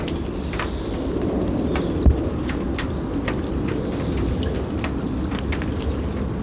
Ford, Laverstock, UK - 024 Birds and rain
Salisbury, UK